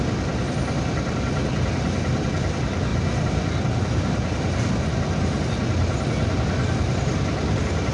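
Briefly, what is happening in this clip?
Ship's diesel engine droning steadily.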